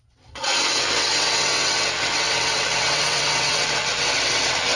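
Handheld reciprocating saw cutting through a car's exhaust pipe. It starts about half a second in and then runs steadily under load.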